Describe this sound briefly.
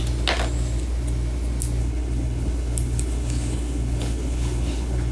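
Light clicks and rustles of small paper and cardboard craft-kit pieces being handled.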